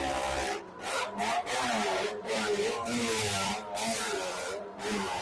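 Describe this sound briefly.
A vehicle engine running in the wooden well-of-death drum.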